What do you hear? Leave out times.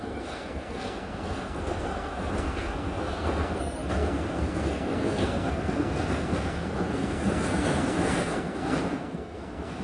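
London Underground Central Line train (1992 Stock) running, heard from inside the carriage: a steady rumble and rush of wheels on rails with some clatter.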